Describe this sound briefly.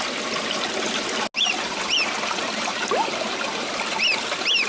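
Water trickling steadily, like a small stream, with duckling peeps.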